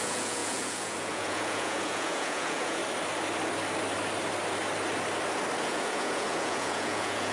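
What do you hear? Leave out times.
Claas Jaguar 980 forage harvester running while it chops corn for silage.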